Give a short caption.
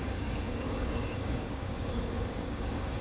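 Stadler GTW 2/6 diesel multiple unit running along the line, heard from the driver's cab.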